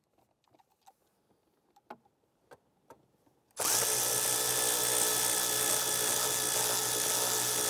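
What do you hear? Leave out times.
Power tool spinning a socket on a long extension, running down the four nuts that hold the shifter assembly to its studs.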